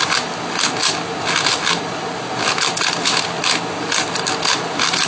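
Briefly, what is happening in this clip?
ShengShou 5x5x5 speed cube being turned by hand, new out of the box.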